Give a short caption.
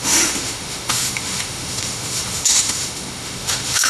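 Scalpel blade scraping old, crumbly leatherette adhesive off the metal body of a Kodak Retina IIIS camera in many short, repeated strokes.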